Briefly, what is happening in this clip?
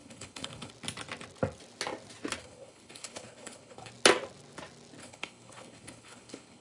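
Small screwdriver backing out the bottom-cover screws of a Dell Precision 7530 laptop: scattered light clicks and ticks of the tip and loosened screws against the case.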